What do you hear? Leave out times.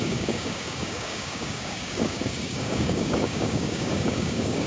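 The Kravica waterfalls on the Trebižat river: a steady rush of water falling over the tufa cascades.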